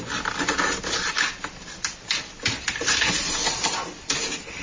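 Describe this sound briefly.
A sheet of paper being folded by hand on a wooden tabletop: soft rustling and crinkling, with scattered short ticks and taps as the folds are pressed down.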